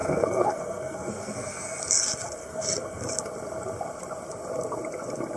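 Muffled underwater noise picked up through a dive camera's housing: a steady rushing haze, with a few brief crackles between about one and a half and three seconds in.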